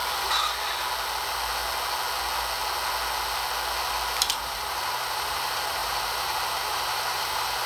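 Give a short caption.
Electric hydraulic pump of an RC model truck running steadily with a drill-like whine as it drives the Palfinger loading crane through its unfolding moves.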